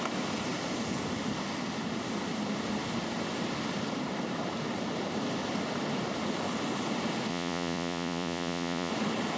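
Steady rushing of a waterfall and the creek flowing below it, an even roar of water with no breaks.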